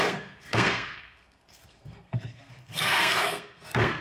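Wooden slab knocked down onto a plywood tabletop: a sharp wooden knock about a second in, a scraping slide around three seconds, and a second knock near the end.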